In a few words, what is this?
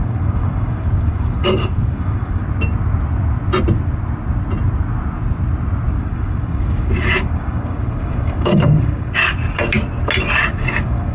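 hand tools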